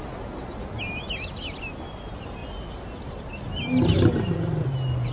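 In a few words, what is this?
lion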